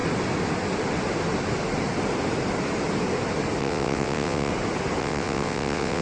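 Fast mountain river running over boulders and rapids: a steady, unbroken rush of water.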